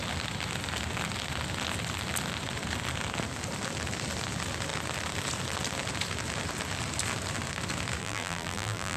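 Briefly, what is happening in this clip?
Steady rain falling on the leaves of garden plants: an even hiss full of many small drop hits.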